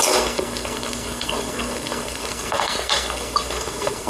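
Eating noises: a short mouth sound from a wooden spoon in the mouth just after the start, then a few light clicks of the spoon and fingers against the plate.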